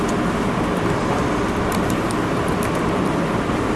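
Steady background noise with a few faint, short clicks from a computer keyboard as short terminal commands are typed.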